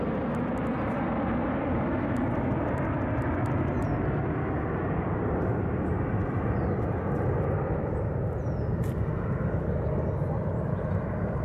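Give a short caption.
Two B-1B Lancer bombers flying over, a long, loud jet roar from their four turbofan engines, with a slowly sweeping hollow tone as they pass.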